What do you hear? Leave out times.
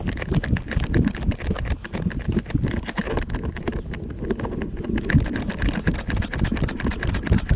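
Walking sounds: footsteps on a paved path and the knocks of a handheld camera stick being jostled, a dense run of irregular taps over a low rumble.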